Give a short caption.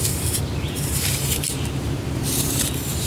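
A stick scratching and scraping through dry, gritty dirt in short intermittent strokes as circles are drawn on the ground.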